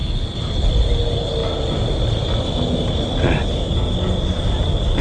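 Steady high-pitched chirring of insects, over a low outdoor rumble.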